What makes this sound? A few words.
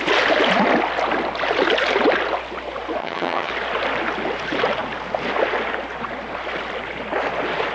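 boat wake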